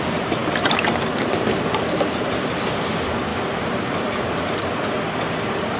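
Steady background hiss with a few faint clicks and a brief rustle about four and a half seconds in; no meow or other call from the kitten.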